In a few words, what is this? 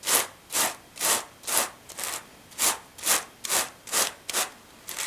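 hand carders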